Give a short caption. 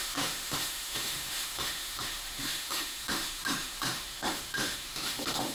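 Metal spatula clacking and scraping against a black metal wok while stir-frying minced frog with chilli paste, over a steady sizzle.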